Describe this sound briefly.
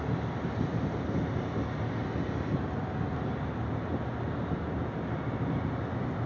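Boat engine running steadily, a constant low drone that does not change.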